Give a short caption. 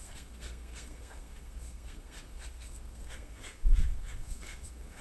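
Paintbrush dabbing and brushing on watercolor paper: soft, scattered scratchy ticks.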